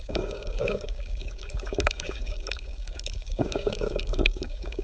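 Bubbling, gurgling water with an irregular patter of small pops and splashes.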